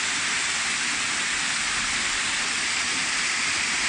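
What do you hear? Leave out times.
Water of a small waterfall and rocky stream rushing steadily over stones.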